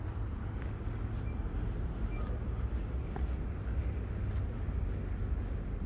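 City background noise: a steady low rumble with an even hiss over it, and faint, fairly regular ticks of footsteps on paving stones.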